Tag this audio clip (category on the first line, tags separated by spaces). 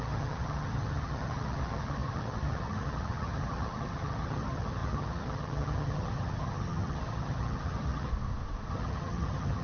Soundscapes > Nature
natural-soundscape nature alice-holt-forest soundscape meadow phenological-recording raspberry-pi field-recording